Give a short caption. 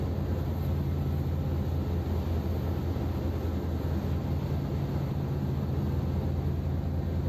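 Car ferry's engines droning steadily from the deck, a deep low hum under a continuous rushing of wind and water, as the ship comes into port.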